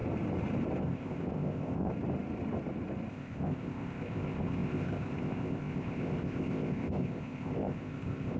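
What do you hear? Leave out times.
A small boat engine running steadily as the boat moves through the water.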